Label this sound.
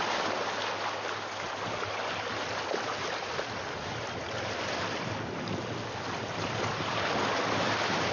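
ocean waves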